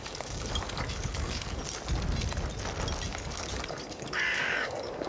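A crow cawing once, one harsh call about half a second long near the end, over a low rumble and scattered faint knocks.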